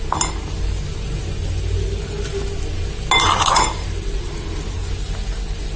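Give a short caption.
Spoon clinking against a glass dish in four short bursts as sweet corn kernels are scooped out and dropped into a paper cup.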